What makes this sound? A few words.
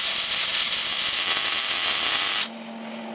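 welder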